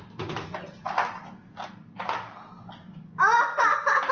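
Young girls laughing: short giggles, then loud, high-pitched laughter breaking out about three and a half seconds in.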